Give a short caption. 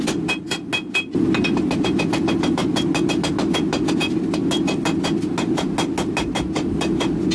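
Hand hammer forging a red-hot steel sword billet on an anvil.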